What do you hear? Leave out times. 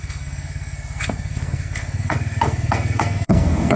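Chickens clucking in short, repeated calls, mixed with sharp clicks and clinks of metal parts and tools being handled on a workbench during the planer's reassembly.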